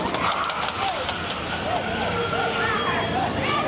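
A Toyota sedan's engine running as it drives close past, over a steady street hum, with people's voices calling out. There are a few sharp clicks in the first second.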